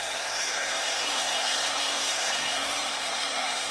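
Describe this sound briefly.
Handling clicks and knocks as the battery is fitted.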